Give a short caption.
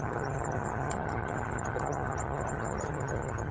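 A passing engine's steady low rumble, slowly fading.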